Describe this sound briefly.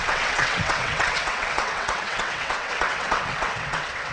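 A large audience of students applauding.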